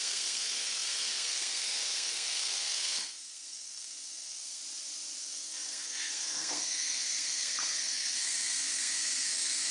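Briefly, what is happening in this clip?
Plasma cutter running: a loud, steady hiss of the arc and air jet.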